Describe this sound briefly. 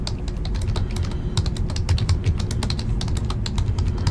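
Typing on a computer keyboard: irregular runs of quick key clicks with short pauses, over a faint steady hum.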